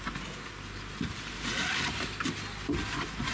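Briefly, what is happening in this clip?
Hands working nylon tie-down straps and their buckles and hooks.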